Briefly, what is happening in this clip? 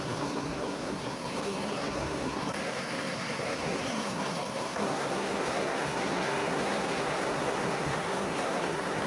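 Water gushing steadily through a breach raked open in a peat beaver dam as the pond behind it drains.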